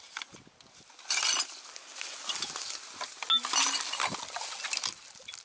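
Bottles and cans clinking as litter is picked up and dropped into a woven plastic sack, with the sack crinkling and rustling in louder bursts about one and a half and four seconds in.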